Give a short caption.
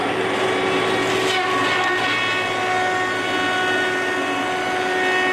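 Wheeled feller buncher running steadily, its engine and hydraulics giving several steady tones while the felling head cuts bamboo.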